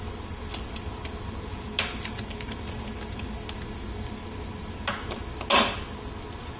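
Scattered sharp clicks and taps of metal parts being handled inside an automated assembly machine's fixture, the loudest a double click about four and a half to five and a half seconds in, over a steady low hum.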